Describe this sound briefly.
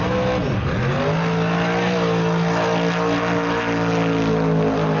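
First-generation Chevrolet Camaro drag car's engine at full throttle, launching off the line.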